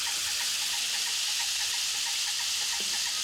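Crickets deep-frying in a pan of hot oil: a steady, even sizzle.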